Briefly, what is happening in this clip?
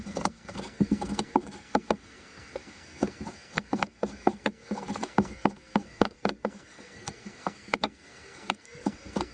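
A freshly sharpened vintage axe chopping a cotton rag on a chipboard board.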